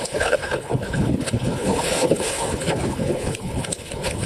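Strong wind buffeting the microphone and choppy sea splashing against the hull of a small outrigger fishing boat, a steady rush with an uneven low rumble.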